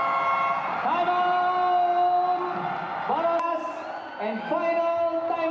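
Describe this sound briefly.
A packed gymnasium crowd shouting and cheering at a tense basketball game finish, with long falling cries.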